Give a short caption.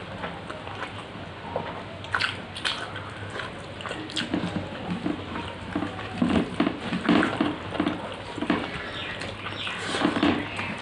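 Close-miked eating sounds: wet chewing and lip smacks, with fingers mixing and squishing rice and curry on the plates, heard as irregular short clicks and squelches.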